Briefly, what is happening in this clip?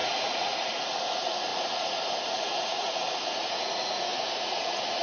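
Shaper Origin handheld CNC router's spindle running steadily at speed setting 4, an even machine whir.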